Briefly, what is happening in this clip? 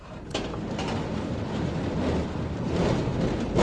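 Garen sliding-gate motor driving a steel gate along its rack: it starts with a clunk.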